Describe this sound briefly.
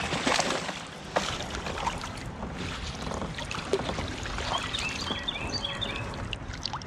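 Water splashing and sloshing around a kayak, with scattered knocks and clicks against the hull and gear.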